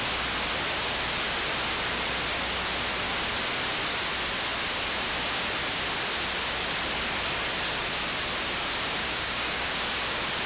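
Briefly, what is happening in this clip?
Loud, steady static hiss on the audio track of an analog FPV video receiver recorded on EV800D goggles, with a faint low hum underneath.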